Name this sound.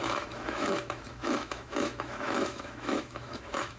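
cornstarch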